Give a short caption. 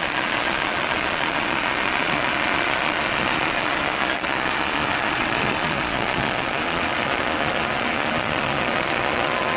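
Diesel engines of an Ingersoll-Rand PF-3200 asphalt paver and a dump truck running steadily while the truck tips asphalt into the paver's hopper.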